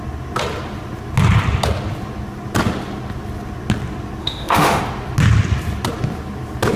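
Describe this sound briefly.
A basketball thudding again and again on a hard court during a run of three-point shots.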